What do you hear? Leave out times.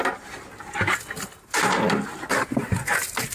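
Long metal spatula stirring raw chicken in spice marinade inside a large metal cooking pot.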